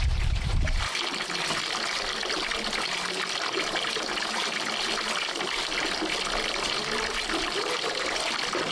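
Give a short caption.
Water running and splashing steadily.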